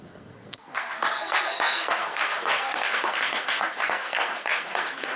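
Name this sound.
clapping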